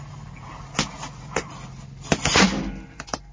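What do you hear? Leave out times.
Matchstick chain and small fireworks burning.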